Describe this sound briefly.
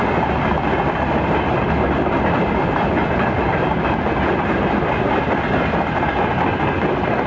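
Freight wagons of a mixed goods train rolling past at speed, their wheels clattering over the rails with a steady rumble.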